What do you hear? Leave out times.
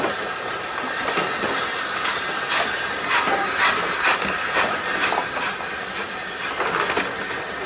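Steam-hauled train of coaches rolling past, wheels clicking and knocking irregularly over the rail joints, with steam hissing from the locomotive and a faint squeal of wheels.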